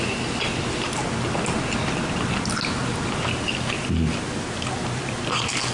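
Close-miked chewing and biting of a meat lover's pizza slice, with wet mouth clicks and smacks scattered through. There is a short low hum about three and a half seconds in, and a cluster of louder smacks near the end.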